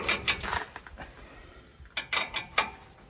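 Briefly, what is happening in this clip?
Socket ratchet wrench clicking in short, irregular bursts as bolts are tightened.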